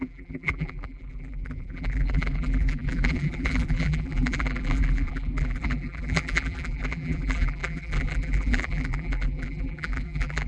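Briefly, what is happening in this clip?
Mountain bike riding over a bumpy dirt trail: steady tyre rumble with many small rattles and knocks from the bike over bumps, and wind on the microphone.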